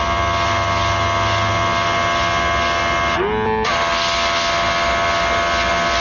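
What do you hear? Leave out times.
Handheld nail airbrush spraying paint: its small compressor motor gives a faint steady whine under the hiss of the air jet.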